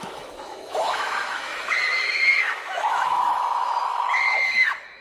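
High-pitched screaming in long held cries, two at once near the end, cutting off abruptly about five seconds in.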